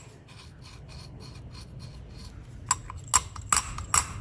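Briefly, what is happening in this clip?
Steel valve tapped repeatedly against its freshly cut seat in a cast-iron Mini cylinder head, to check how it sits.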